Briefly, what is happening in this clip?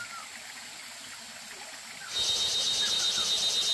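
Forest ambience.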